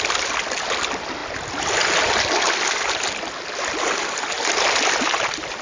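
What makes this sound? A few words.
waves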